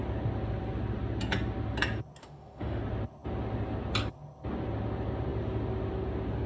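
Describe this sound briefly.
Chicken pieces frying in a skillet: a steady sizzle broken by several sharp pops and clicks as the pieces are turned. The sound cuts out briefly a few times.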